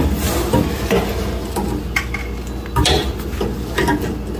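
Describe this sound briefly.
Irregular small metal clicks and taps as side cutters grip and work a cotter pin out of the castle nut on a tie rod end.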